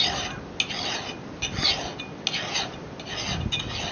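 Flat axe file rasping across the steel cheek of a Council Tool boys axe head, pushed in one direction only, about seven strokes a couple of seconds apart in total, each a short scrape.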